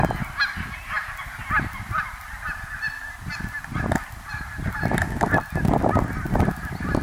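A flock of geese honking and chattering faintly, many overlapping calls without a break. Irregular low rumbles come and go underneath and are the loudest part.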